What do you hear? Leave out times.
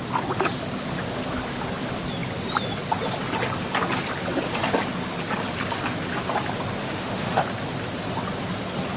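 Shallow creek running steadily over gravel, with an Australian cattle dog wading and splashing in it as it noses for a submerged rock.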